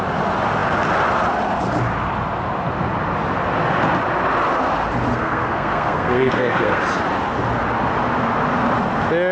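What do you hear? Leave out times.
Steady road traffic on a steel truss bridge: cars driving past on the roadway right beside the pedestrian walkway.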